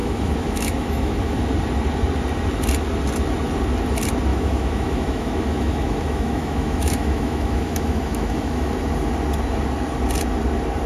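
Electric locomotive E60 10 running in a slow parade, a steady low rumble, with a few sharp clicks scattered through it.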